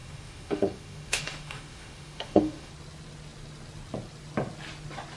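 Short knocks and clinks of a wax taper candle being pushed into and adjusted in a ceramic candle holder, about six taps with the loudest near the middle. A steady low hum runs underneath.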